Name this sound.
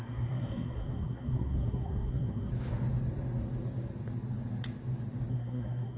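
rumble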